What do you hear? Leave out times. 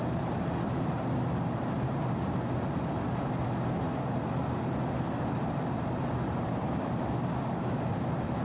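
Cabin noise of an airliner in flight: a steady rush of engine and airflow noise with a low drone underneath, unchanging throughout.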